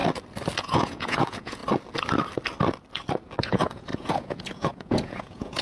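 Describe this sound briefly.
Close-miked crunching of crushed clear ice being chewed, a dense, continuous run of sharp crackling crunches, with ice pieces clinking in a plastic bowl as fingers pick them out.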